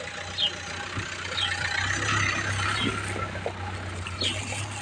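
Vehicle engine idling with a low steady hum, louder from about two seconds in. A bird chirps short high notes every second or so.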